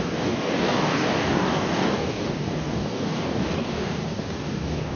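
Steady rush of sea waves washing on a shore, swelling slightly over the first couple of seconds and easing a little later.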